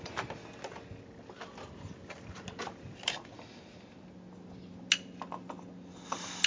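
MSR WindPro II canister gas stove being lit with a long utility lighter: a series of sharp clicks, then a soft whoosh and a steady gas hiss as the burner catches near the end.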